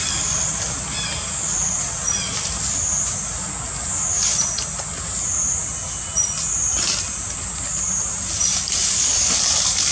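Outdoor forest ambience dominated by a steady high-pitched insect buzz that swells and dips about once a second, with a few faint short chirps and some rustling in dry leaves near the end.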